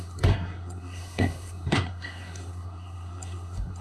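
Three sharp knocks of hands and raw chicken thighs against a glass mixing bowl as the chicken is tossed in flour, with a softer thud near the end, over a steady low hum.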